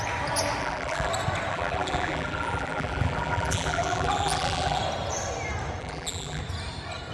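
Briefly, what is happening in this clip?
Basketball game on a hardwood gym floor: a basketball bouncing in repeated thuds, over indistinct voices of players and spectators in the large, echoing gym.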